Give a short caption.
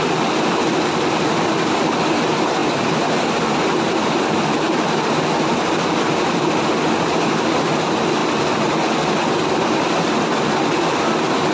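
Shallow, rocky mountain river rushing steadily over stones.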